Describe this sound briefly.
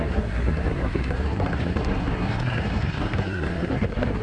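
Motorcycle riding at speed: wind buffeting on the microphone over the bike's steady engine drone and road noise.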